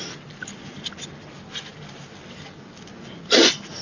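A woman's single short, sharp burst of breath through the nose about three and a half seconds in, after a quiet stretch with only faint small noises.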